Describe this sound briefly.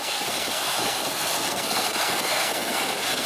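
Bombardier Dash 8 Q400's twin turboprop engines running as it taxis close past: a steady propeller drone with a thin high turbine whine.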